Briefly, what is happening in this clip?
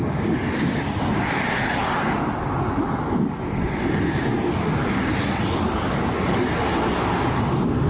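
Expressway traffic passing close by.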